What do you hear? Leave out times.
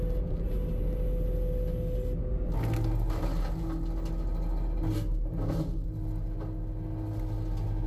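Skid-steer's Carolina Attachments SDXC-10 disc mulcher spinning and grinding down a 6-inch pine tree over a steady machine whine.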